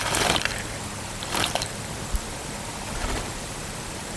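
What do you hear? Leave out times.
Parrot bathing in a shallow terracotta bird bath.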